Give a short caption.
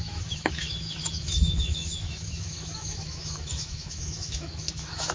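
Small birds chirping over a steady low rumble.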